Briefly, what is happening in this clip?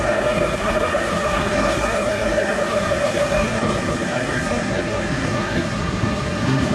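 Electric locomotive hauling a freight train of tank wagons, approaching and passing.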